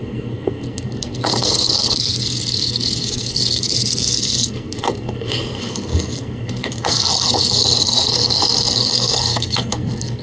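Remote-control toy car's small electric motor whirring in two spells of about three seconds each, with a few sharp clicks between and after them.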